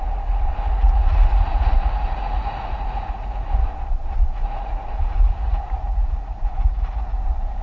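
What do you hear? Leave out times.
Mountain bike rolling fast down a dirt singletrack, heard from a camera mounted on the bike or rider: heavy wind buffeting the microphone, tyres rolling and crunching over the dirt, and a steady buzz running underneath.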